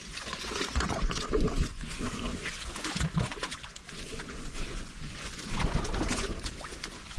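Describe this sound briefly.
A jembe hand hoe dragging and slapping wet mud through shallow water.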